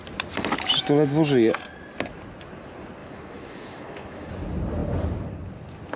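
A few sharp plastic clicks as the broken trunk-lid handle trim is handled, then a low rumble that swells and fades near the end.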